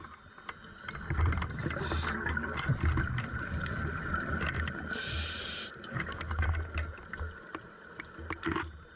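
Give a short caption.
Scuba regulator breathing heard underwater.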